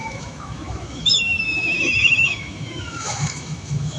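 A bird call: one high, wavering whistle, about a second and a half long, beginning about a second in, faint over low background noise.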